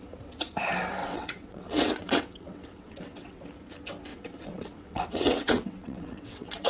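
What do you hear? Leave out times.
Thick noodles in spicy sauce being slurped up from chopsticks.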